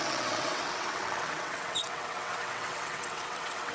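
Off-road 4x4 engine working hard with its wheels churning mud, heard from inside the cab of another vehicle. The engine tone drops away about half a second in, leaving a steady rushing noise.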